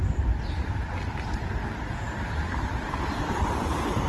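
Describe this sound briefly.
Wind buffeting the phone's microphone over street traffic.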